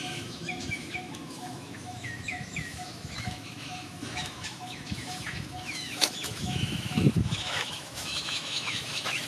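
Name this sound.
birds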